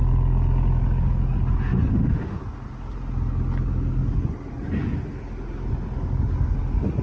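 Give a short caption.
A 2021 Audi SQ5's 3.0-litre turbocharged V6 idling, its low exhaust rumble heard close to the tailpipes.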